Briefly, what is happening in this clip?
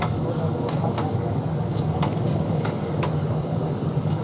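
Metal spatulas clicking and tapping on a flat griddle, about a dozen sharp irregular strikes over the steady din of a busy food stall.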